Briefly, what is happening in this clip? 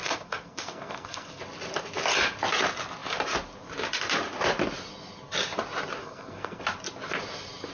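Cardboard packaging being handled: the flaps of a motherboard's black cardboard tray are opened and the board is worked loose, giving an irregular run of rustles, scrapes and sharp clicks.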